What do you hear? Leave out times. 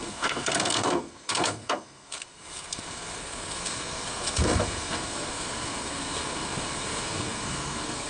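Steady, even hiss of wind on the microphone.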